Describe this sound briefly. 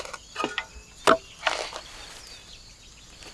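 A digging tool chopping into hard ground.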